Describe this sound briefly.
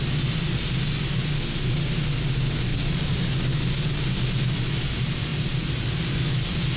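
Steady hiss of a compressed-air gravity-feed spray gun spraying paint onto a car bonnet, running without a break, over a steady low hum.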